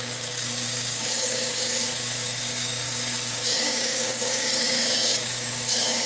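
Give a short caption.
Belt grinder set up as a surface grinder, its abrasive belt grinding the flats of Damascus steel blanks clamped in a sliding fixture: a quiet steady hiss over a low motor hum, the hiss swelling and easing a few times as the blanks pass the wheel.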